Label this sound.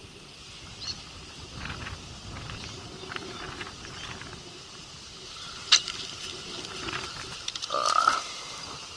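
water splashing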